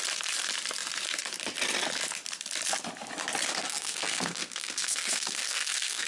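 Silver foil blind-box bag crinkling as hands tear it open and squeeze it, a dense run of irregular crackles.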